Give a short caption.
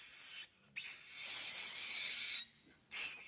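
Macaque monkeys screaming and squealing, shrill and loud, in several stretches broken by short gaps.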